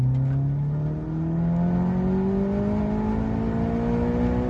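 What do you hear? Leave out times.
Tuned Audi S1 with a 648 PS prototype 2.0 TSI four-cylinder turbo engine accelerating hard from 100 to 200 km/h, its note climbing steadily in pitch.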